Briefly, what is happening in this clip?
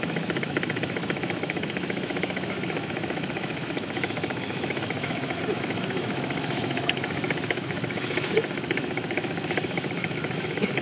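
Steady hissing background noise with a few faint scattered clicks.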